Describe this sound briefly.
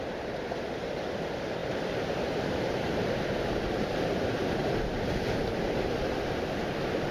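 Sea surf washing onto a sandy beach, a steady rush that swells and eases slowly, with wind buffeting the microphone.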